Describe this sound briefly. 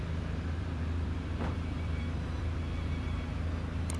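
Steady low hum and rumble of kitchen equipment.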